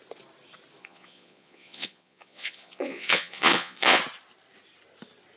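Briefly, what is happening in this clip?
Duct tape being pulled off the roll and torn: a few short, sharp rips and snaps.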